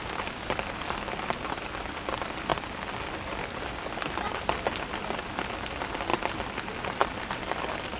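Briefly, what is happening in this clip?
Steady rain falling on a one-touch camping tent, with many separate drops ticking on the fabric and clear window panels.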